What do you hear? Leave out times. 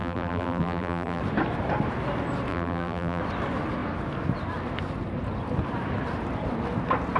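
Street ambience heard while walking: indistinct voices of people close by and passing traffic.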